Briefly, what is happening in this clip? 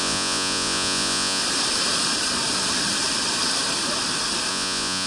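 Water rushing steadily down a water-park slide chute and churning into the shallow landing pool at its foot, an even hiss.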